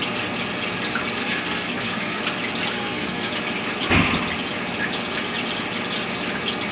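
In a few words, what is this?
water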